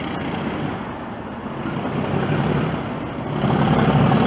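Class 37 and Class 31 diesel locomotives shunting a rake of coaches, a low engine and wheel rumble that swells twice and is loudest near the end, with a thin high rising squeal near the end.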